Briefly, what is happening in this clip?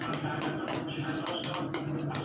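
Spoon scraping and tapping yogurt out of a plastic cup into a glass: a string of small irregular clicks and taps.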